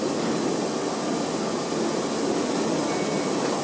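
Kuraki KBT-15DXA table-type horizontal boring machine running with its rotary table, a steady, even mechanical noise.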